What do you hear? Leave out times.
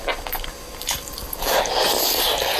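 Close-miked biting and chewing of glazed braised pork belly, with several louder bites among the continuous mouth sounds.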